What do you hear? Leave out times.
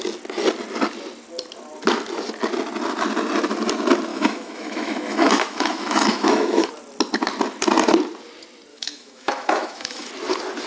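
A knife blade slicing through packing tape along the seam of a cardboard shipping box: a scraping, ripping rasp with sharp clicks and knocks.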